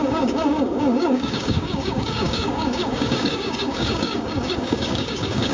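A Chevy 235 'stovebolt' inline-six cranking over on its starter, with a wavering whine through the first second and a half. The engine is a long-dormant one being hand-choked at the carburetor while it cranks.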